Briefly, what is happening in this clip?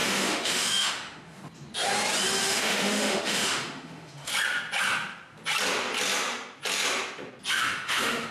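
Small cordless drill-driver running into the side panels of a melamine cabinet carcass, in many short start-stop bursts. The motor whine rises in pitch as each burst starts.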